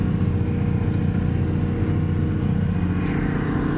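Tractor engine running steadily under load, pulling a field cultivator through the soil, heard from inside the cab.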